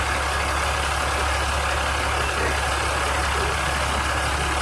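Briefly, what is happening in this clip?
Fire engine's diesel engine idling steadily.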